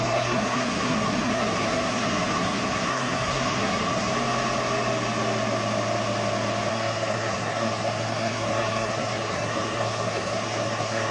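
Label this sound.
car engine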